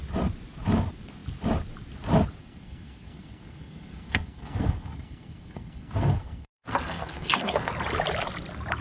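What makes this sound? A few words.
kayak paddle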